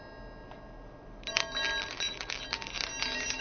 Sound effects > Objects / House appliances
BELLHand-Blue Snowball Microphone, CU Chinese Health Balls, Ringing Nicholas Judy TDC
Chinese health balls ringing.
baoding, Blue-Snowball, meditation, Blue-brand, baoding-balls, chinese-health-balls, balls, exercise, health, chinese